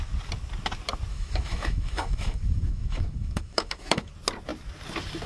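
A run of sharp plastic clicks and taps as a flathead screwdriver and fingers pry the plastic clips of a truck's rubber door wiring boot loose, over a steady low rumble.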